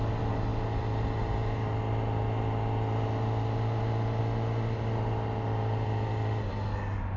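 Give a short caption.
Yamaha R6's inline-four engine running at city riding speed.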